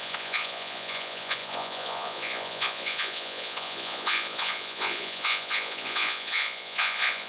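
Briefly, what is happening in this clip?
Japanese rockfish fillet sizzling in oil on a teppanyaki griddle, a steady hiss with frequent sharp crackling pops of spitting oil.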